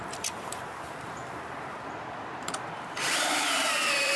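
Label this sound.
power drill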